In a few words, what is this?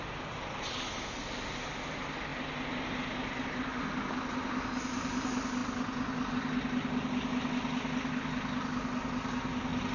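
heavy vehicle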